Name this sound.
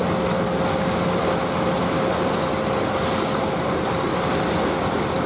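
ship engine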